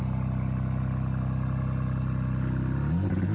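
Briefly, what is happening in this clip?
The 2023 Ford Bronco Raptor's 3.0 L twin-turbo EcoBoost V6 cold-starting.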